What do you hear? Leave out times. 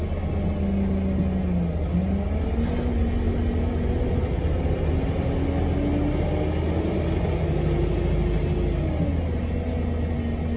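Alexander Dennis Enviro 200MMC single-deck bus heard from inside the saloon.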